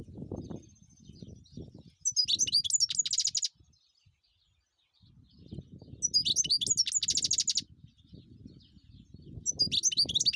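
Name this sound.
goldfinch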